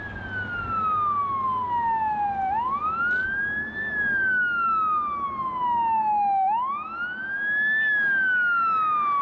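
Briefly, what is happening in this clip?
Three sets of two-tone dispatch alert tones, each a steady higher beep stepping down to a lower one, with short silences between.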